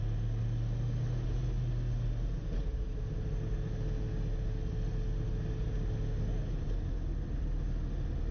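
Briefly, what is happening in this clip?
A 1989 Chevrolet Chevette 1.6 SL's four-cylinder engine being driven, heard from inside the cabin over steady road noise.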